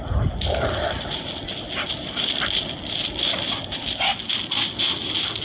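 Dogs running in a chase game, their paws crunching and scuffling on gravel in a quick irregular run of sharp crunches, over a steady high-pitched whine in the background.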